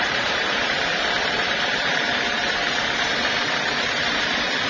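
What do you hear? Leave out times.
Band sawmill running steadily, its motor and blade making an even mechanical hum.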